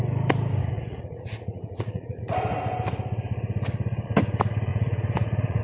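Motorcycle engine labouring up a steep, rough trail, revving harder in the first second and then running on under load. Sharp clicks and knocks sound over it throughout.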